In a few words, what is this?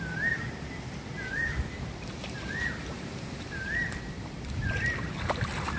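bird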